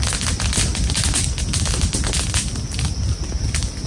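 Freshly lit campfire crackling, with many irregular sharp pops and snaps from the burning wood.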